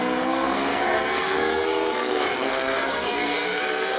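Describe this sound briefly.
Several vintage racing motorcycle engines revving hard, overlapping one another, their pitch rising and falling as the bikes brake and accelerate through a corner.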